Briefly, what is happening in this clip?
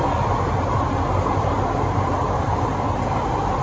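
SMRT Siemens C651 metro train running at speed, heard from inside the passenger car: a steady rumble of wheels on rail and the train's running gear.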